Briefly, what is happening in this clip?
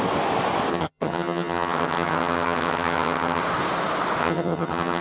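Jet airliners' engine noise, a steady rushing roar mixed with wind buffeting the microphone.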